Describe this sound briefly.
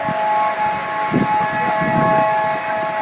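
Tsunami warning sirens sounding, a steady wail held at several pitches at once.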